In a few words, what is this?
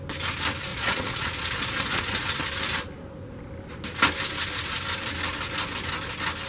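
sandpaper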